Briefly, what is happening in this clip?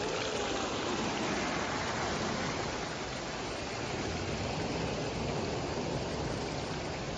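Sea waves breaking and washing up the shore.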